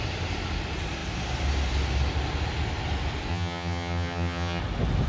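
Steady low rumble with a hiss over it, distant engine noise from outdoors. A loud low thump near the end.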